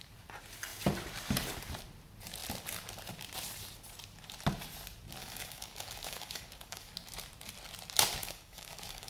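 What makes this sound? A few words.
packaging wrap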